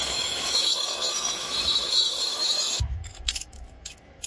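Angle grinder fitted with a dust shroud and hooked to a shop vacuum, both running steadily with a high hiss as they grind old paint off a concrete roof. About three seconds in this cuts off, and a hand scraper scrapes and clicks on the concrete as it lifts loose paint flakes.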